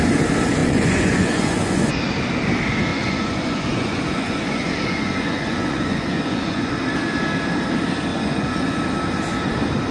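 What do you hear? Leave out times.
Fighter jet engines running at idle on the flight line.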